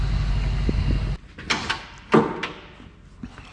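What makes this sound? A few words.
knocks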